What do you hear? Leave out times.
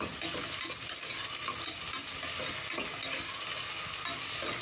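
Chopped onions sizzling in hot oil in a pressure cooker, stirred with a steel spoon that clinks and scrapes against the metal pot many times at irregular intervals.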